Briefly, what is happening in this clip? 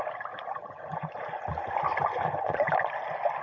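Muffled underwater water noise picked up by a camera sealed in a waterproof dive case: continuous sloshing and gurgling with many small clicks, swelling a little now and then.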